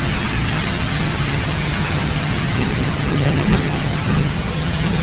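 N-scale model train running on layout track, a steady rolling hiss. A single click comes about three seconds in, and a faint low hum rises near the end.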